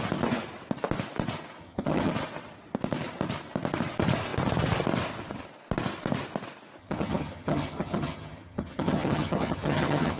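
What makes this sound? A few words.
fireworks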